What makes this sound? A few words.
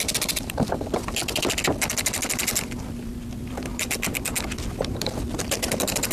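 ratchet wrench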